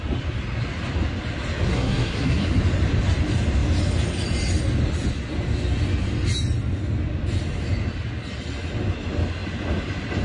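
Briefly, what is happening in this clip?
Double-stack intermodal well cars of a long freight train rolling past close by: a steady heavy rumble of steel wheels on rail, with brief high-pitched wheel squeals a few times.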